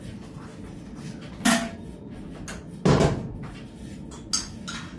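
Kitchen clatter of dishes and utensils being handled: two sharp knocks about a second and a half apart, the second the loudest and ringing briefly, then a couple of lighter clicks.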